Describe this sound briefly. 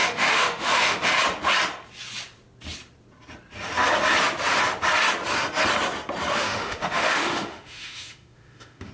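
Hand backsaw cutting into a thick walnut board in bouts of quick back-and-forth strokes.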